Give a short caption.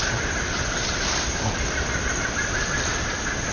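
Forest ambience of insects buzzing.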